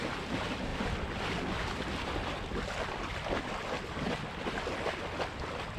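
Legs wading through shallow seawater, splashing with each stride, over a steady rush of wind buffeting the microphone.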